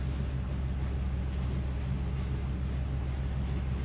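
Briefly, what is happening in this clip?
Sailboat's auxiliary engine running steadily under way, a low drone, with wind and water rushing past the hull and over the microphone.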